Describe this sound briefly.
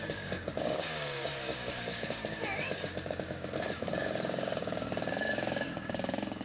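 700cc single-cylinder two-stroke dirt bike engine running, blipped up and down in repeated rising and falling revs.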